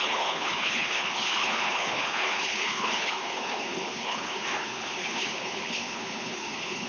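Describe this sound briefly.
Pet grooming dryer blowing air steadily through its hose.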